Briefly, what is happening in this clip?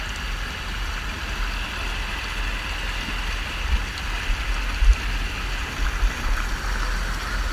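Floodwater sloshing and gurgling around a GoPro moving through a flooded street.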